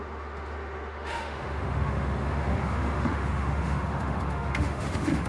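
Steady outdoor background noise: a low rumble under an even hiss, growing louder about one and a half seconds in.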